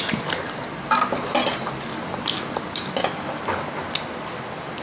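Cutlery clinking against a bowl during a meal: a series of short, sharp, irregularly spaced clicks, quiet overall.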